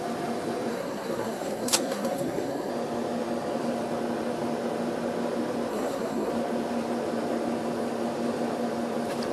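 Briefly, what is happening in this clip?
Steady hum of a small electric motor.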